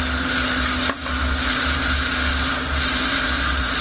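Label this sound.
turbine engine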